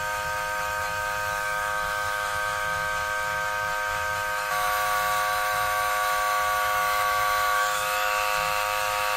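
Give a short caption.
Cordless electric hair clipper buzzing steadily as it cuts a short fade on the back and sides of the head.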